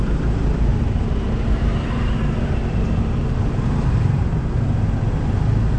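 Steady low rumble of passing road traffic, continuous with no sharp events.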